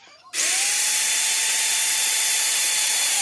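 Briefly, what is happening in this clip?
Electric hand drill boring into a wooden batten.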